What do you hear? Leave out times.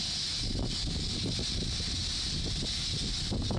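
JNR Class C58 steam locomotive C58363 standing with steam hissing steadily, over a low rumble that swells and fades.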